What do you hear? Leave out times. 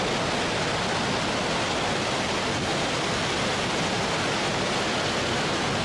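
Water discharging at very high speed from a dam's spillway outlets: a steady, dense rush of water noise with no let-up.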